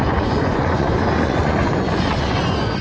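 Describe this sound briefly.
MSH Protos 700 nitro RC helicopter flying aerobatics.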